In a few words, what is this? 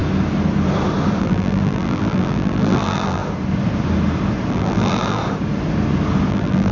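breathing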